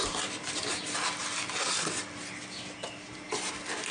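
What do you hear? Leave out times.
Unboxing by hand: irregular rustling and crinkling of a cardboard box, soft foam packing and bubble wrap being pulled apart and unwrapped from a glass pyramid.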